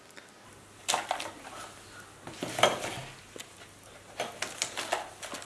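Potting soil scooped by gloved hands from a plastic plant pot into a thin clear plastic tray: rustling and scraping with light clicks and knocks on the plastic, in several short bouts, the loudest about two and a half seconds in.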